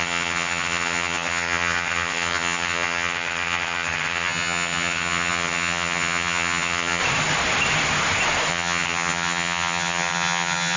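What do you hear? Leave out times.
Forest ambience of insects droning steadily at a high pitch.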